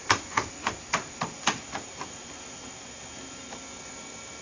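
A small child's footsteps running across a wooden deck: quick knocks, about four a second, that grow fainter and stop about two seconds in.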